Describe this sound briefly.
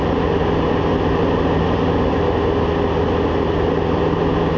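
Diamond DA40 cockpit noise: the single piston engine and propeller droning steadily, with a low, even hum underneath.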